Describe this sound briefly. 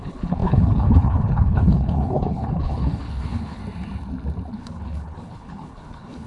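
Scuba diver breathing through a regulator, heard underwater through the GoPro housing.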